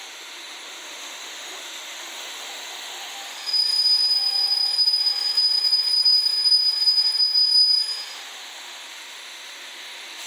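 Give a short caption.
Steady train noise of a JR Shikoku 2000-series diesel express railcar set running on the next track.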